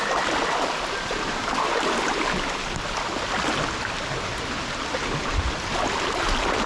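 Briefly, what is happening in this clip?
Several people wading through shin-deep floodwater.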